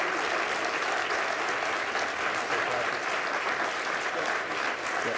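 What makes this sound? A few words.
audience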